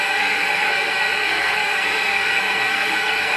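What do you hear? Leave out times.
Metal lathe running with its chuck spinning while the stepper motors of a bolt-on CNC table feed the tool through an automated turning pass: a steady mechanical whir with several high, steady whining tones.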